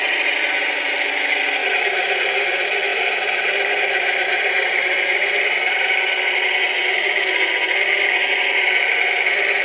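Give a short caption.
Electric drive motors and gearing of a scale-model Cat 966 wheel loader whining steadily, the pitch wavering a little as it drives and works its bucket, with rattling and scraping of the bucket in loose dirt.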